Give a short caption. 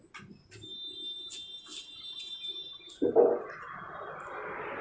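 Marker pen drawing on a whiteboard.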